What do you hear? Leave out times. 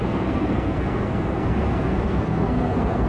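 Steady low rumble and hiss of a large sports hall's background noise, with no distinct strikes or voices standing out.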